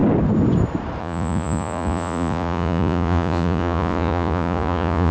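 Steady outdoor road-traffic noise, a continuous low rumble of passing cars, dipping briefly in level about half a second in.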